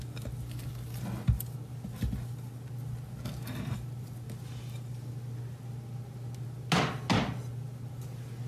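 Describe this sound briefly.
A glass mixing bowl handled against a granite countertop while sticky dough is scraped out of it by hand: scattered faint knocks and rubs.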